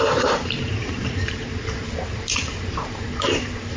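A person slurping pho rice noodles from a bowl of soup and chewing them. The loudest slurp comes in the first half second, with two shorter slurps later, about a second apart.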